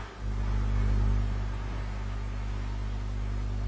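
Newman electromagnetic motor running with a steady low hum; it rises about half a second in, is loudest around a second in, then holds even.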